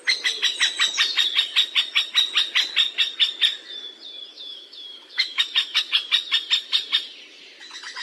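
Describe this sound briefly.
Woodpecker calls: five separate, ringing, arched calls.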